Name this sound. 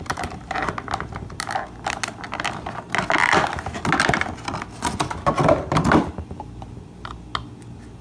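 plastic packaging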